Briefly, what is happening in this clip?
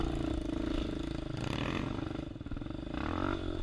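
Dirt bike's single-cylinder four-stroke engine running under throttle on a rough trail, the revs rising and falling, with clattering and knocks from the bike over the rocky ground.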